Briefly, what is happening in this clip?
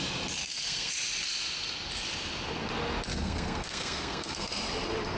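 Metal rope-access hardware, carabiners and a pulley, clinking and knocking again and again as a pulley haul system is taken apart on the rope.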